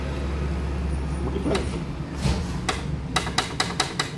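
Aluminium-framed sliding glass door being handled: a couple of knocks, then a quick run of about five sharp clicks from its latch being worked. A steady low rumble underneath stops about halfway through.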